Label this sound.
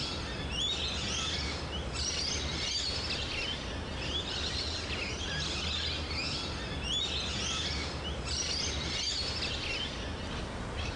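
birds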